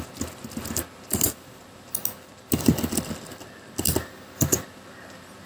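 Typing on a computer keyboard: irregular keystrokes, with several sharper, louder key presses among them.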